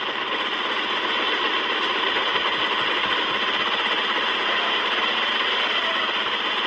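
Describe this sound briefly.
Small electric gear motor of a metal construction-kit model tractor truck, running steadily as the truck drives in reverse.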